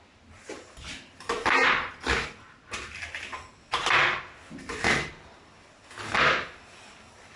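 Kitchen knife cutting an onion on a plastic cutting board: irregular knocks of the blade against the board, the three loudest about two and a half seconds apart, with lighter cuts between.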